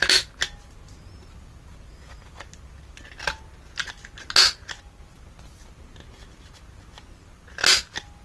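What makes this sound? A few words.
corner punch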